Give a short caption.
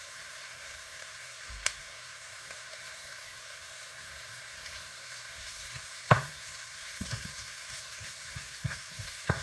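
Chopped onions sizzling softly in a non-stick frying pan as a heap of blanched, chopped nettles is tipped in. A steady gentle sizzle runs under a few sharp clicks and taps of a wooden spatula against the pan.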